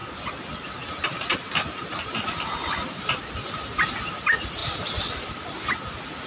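Sparse, faint short chirps from bulbuls, the clearest two about three and a half seconds in, over a faint steady high-pitched whine.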